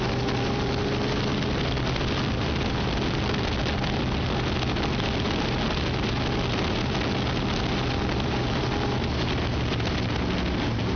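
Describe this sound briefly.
Dirt-track modified race car's V8 engine heard from inside the cockpit, running hard and loud at racing speed.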